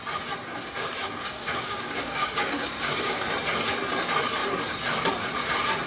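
A spoon stirring sugar into boiling water in a stainless steel saucepan: a steady swishing scrape with a few light clinks against the pan as the sugar dissolves.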